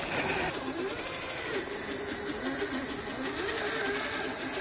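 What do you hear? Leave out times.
Electric motor and gearbox of an Axial SCX10 III 1/10-scale RC crawler whining, the pitch rising and falling as the throttle changes while it crawls over rocks. A steady high-pitched hiss runs underneath.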